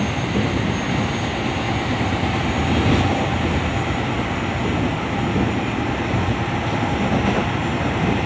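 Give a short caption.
Running noise heard inside a Keio 7000 series electric commuter car in motion: a steady rumble of wheels on rail, with faint whining tones over it.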